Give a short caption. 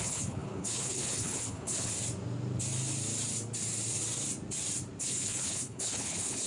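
Compressed-air paint spray gun hissing in repeated bursts, cut off briefly each time the trigger is let go, as it sprays black paint thinned with thinner. A low hum runs underneath.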